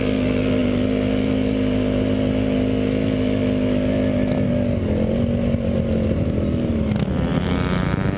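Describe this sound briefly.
ATV engine running hard at steady high revs, under load on a long sand hill climb.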